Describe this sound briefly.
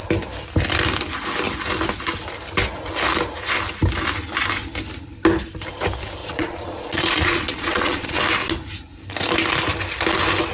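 Chunks of dyed gym chalk crushed and crumbled between bare hands: repeated gritty crunching as they break up into powder, with sharp snaps here and there.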